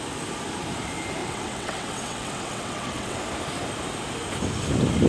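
Steady low rumble of railway-station background noise, growing louder near the end as a train moves in the distance.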